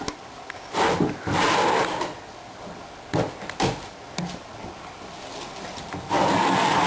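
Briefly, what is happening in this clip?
A Border Collie puppy's paws and a plastic box scraping and knocking on a wooden floor as the puppy steps about in the box.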